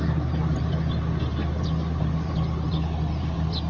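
Large stationary diesel engine running steadily with an even, low hum, faint short high ticks scattered over it.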